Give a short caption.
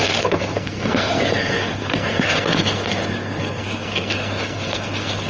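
Crinkling and rustling of gloved hands working around the motorcycle's rear brake master cylinder.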